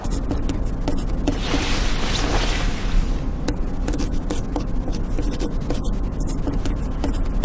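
Pencil writing on paper in quick, scratchy strokes with many small taps.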